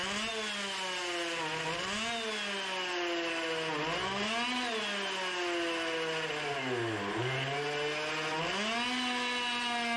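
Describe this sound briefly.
Small two-stroke leaf blower engine (Poulan Pro) running on nitromethane RC car fuel: a steady low idle.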